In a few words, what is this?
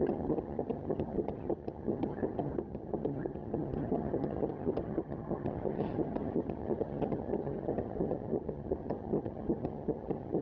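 longboard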